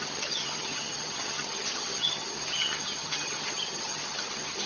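Steady high-pitched insect chorus, with a few short, faint chirps around the middle.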